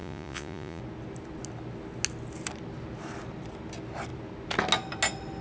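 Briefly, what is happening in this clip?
Hands handling a glass plate and plastic tape: light clicks and taps.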